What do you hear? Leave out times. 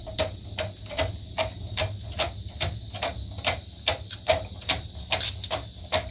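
A wooden pestle pounding lumps of dried kashk in water inside a plastic bottle.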